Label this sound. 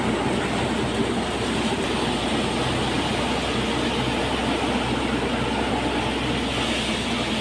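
threshing machine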